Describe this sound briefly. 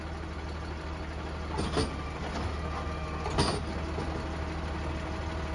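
Natural-gas Peterbilt 320 garbage truck with a McNeilus ZR automated side-loader running, its engine pitch gliding up and down as it pulls up and works the arm. A series of sharp clanks and knocks comes as the automated arm grabs the cart.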